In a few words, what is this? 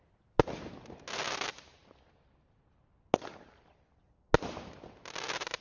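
firework cake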